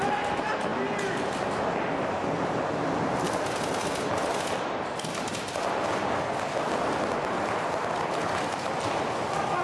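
Many paintball markers firing in rapid strings, the shots blurring into a near-continuous rattle that echoes in a large indoor hall, with voices shouting now and then.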